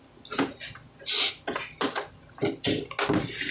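An HP Chromebook 14's plastic case being handled and fitted back together: scattered light clicks and knocks, a brief scrape about a second in, and busier knocking and rubbing near the end.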